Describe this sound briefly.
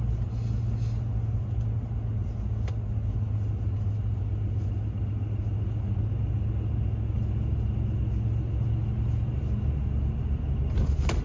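Car driving slowly, heard from inside the cabin: a steady low engine and road rumble.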